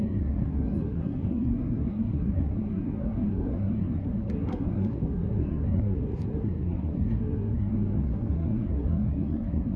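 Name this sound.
background hum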